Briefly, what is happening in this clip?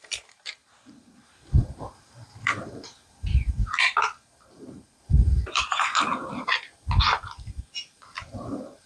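A plastic tub of sour cream being opened and emptied over a stainless steel mixing bowl.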